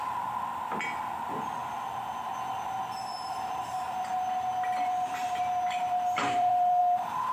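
Milling machine's electric motor running with a steady high-pitched whine. About half a second in, a second, lower whine joins it, sinks slightly in pitch and cuts off suddenly near the end, with a few short knocks.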